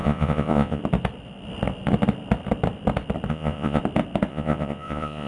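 Fireworks display: a rapid, unbroken string of bangs and crackles, several a second.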